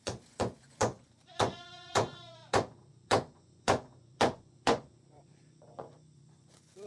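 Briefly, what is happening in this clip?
Hammer driving nails through corrugated roofing sheets onto wooden rafters.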